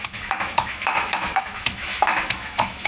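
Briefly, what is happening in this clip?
Pestle pounding garlic and red chilies in a mortar.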